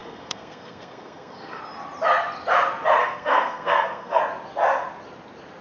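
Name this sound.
dog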